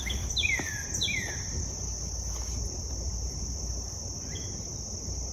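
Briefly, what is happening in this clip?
A steady high-pitched insect chorus.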